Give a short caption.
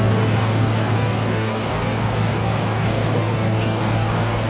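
A steady low mechanical hum under an even rushing air noise, like a running ventilation fan.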